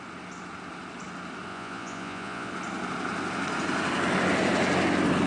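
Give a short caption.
Packard Darrin convertible driving slowly toward and past.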